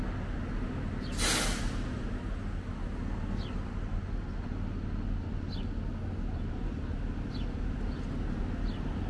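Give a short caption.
Street traffic rumbling steadily.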